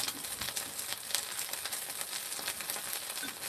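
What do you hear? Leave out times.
Kimchi pancake (kimchi jeon) sizzling in oil in a frying pan on a portable gas stove: a steady crackling hiss with many fine pops, and a few faint soft knocks.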